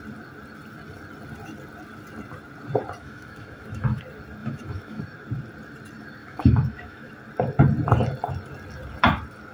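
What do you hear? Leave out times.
Pot of water boiling with apple pieces and herbs, bubbling and popping irregularly over a steady faint hiss.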